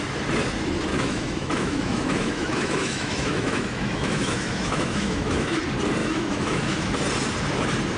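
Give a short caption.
Container wagons of a long intermodal freight train rolling past close by: a loud, steady rolling noise with rapid clicking of the wheels over the track.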